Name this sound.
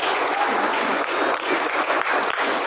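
applause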